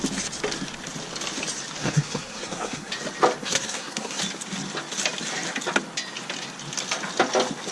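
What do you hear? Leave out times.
Uneven rustling with scattered light knocks and clicks as a car's wiring loom is pushed and tugged through the firewall by hand.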